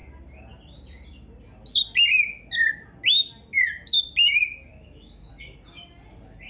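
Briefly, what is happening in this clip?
Caged black-breasted Oriental magpie-robin (kacer) singing.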